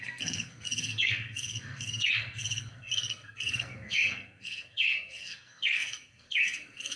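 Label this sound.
budgerigar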